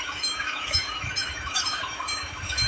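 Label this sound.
crossing bell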